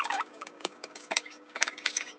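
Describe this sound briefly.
Chef's knife slicing through raw beef eye fillet and tapping a plastic cutting board: a series of irregular sharp clicks and knocks.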